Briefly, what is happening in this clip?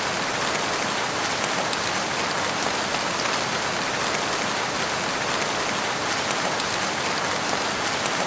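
Steady rain falling, an even hiss of many drops that keeps up without let-up.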